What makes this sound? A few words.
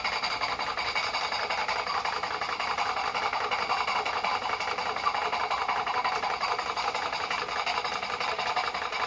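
model steam engine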